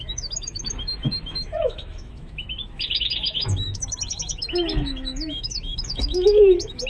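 Caged European goldfinches twittering, with rapid high chirps and trills overlapping throughout. A few low wavering sounds sit underneath, the loudest about six and a half seconds in.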